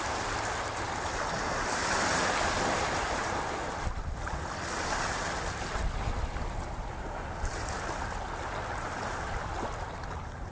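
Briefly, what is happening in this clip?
Ocean surf.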